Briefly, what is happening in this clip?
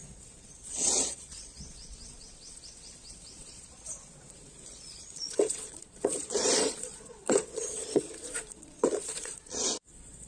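Wooden spatula stirring pepper chicken in a steel kadai.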